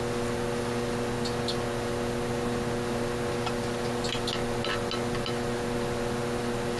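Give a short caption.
Light metal clicks and taps of a steel rule and parts handled against a carburetor body while its brass float level is checked.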